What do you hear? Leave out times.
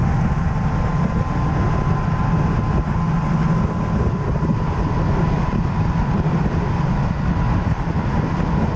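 Mercury OptiMax 200 HP outboard, a two-stroke V6, running steadily at speed as the bass boat crosses open water, with wind and water rushing past.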